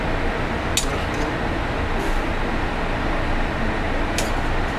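Metal tongs clinking twice against a sauté pan and china plates while food is plated, about a second in and again near the end, over a steady loud rush of kitchen ventilation.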